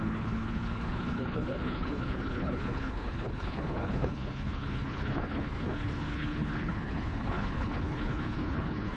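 Yamaha RX100's two-stroke single-cylinder engine running steadily at road speed, with wind on the microphone.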